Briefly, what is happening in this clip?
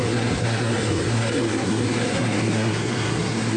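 A motor or engine running with a steady low hum.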